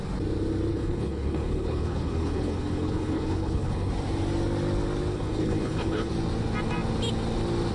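Motorcycle engine running while riding: the throttle opens about half a second in and the engine pitch climbs slowly as it accelerates.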